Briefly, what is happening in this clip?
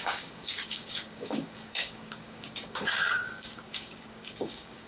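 Kittens playing and moving about: a quick, irregular series of scrapes, rustles and light clatters.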